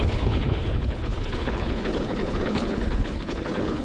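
Mountain bike rolling fast down a gravel track, heard from a handlebar-mounted camera: heavy wind rumble on the microphone over tyre noise on the gravel, with small scattered clicks and rattles.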